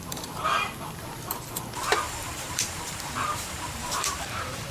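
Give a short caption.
A chicken clucking a few short times.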